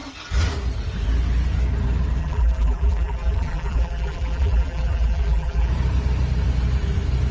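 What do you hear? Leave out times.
MerCruiser 5.7 LX (350 cu in) V8 inboard boat engine starting up and running steadily.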